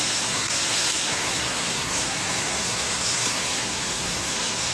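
Steady, hiss-like workshop background noise, with two light clicks about a second in as the plastic sewing template and its strips are handled.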